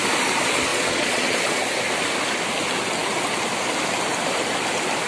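Shallow rocky stream running over and between boulders: a steady rush of water.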